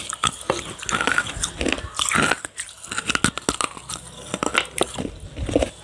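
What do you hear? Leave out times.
Close-miked biting and chewing of roasted clay pot pieces coated in cream: sharp, irregular crunches.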